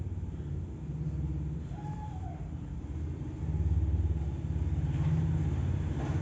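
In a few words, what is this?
rumble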